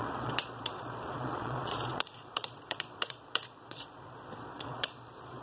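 Light clicks and taps as a stripped copper wire is handled and its strands twisted by hand at a desk, several in quick succession between about one and a half and three and a half seconds in. Under them is a faint steady hum and hiss that stops suddenly a little over one and a half seconds in.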